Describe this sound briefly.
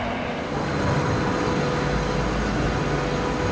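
Diesel train engine running steadily, a drone with a faint steady whine.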